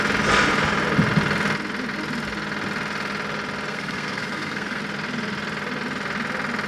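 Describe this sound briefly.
A steady low mechanical hum, like machinery running, with a constant drone.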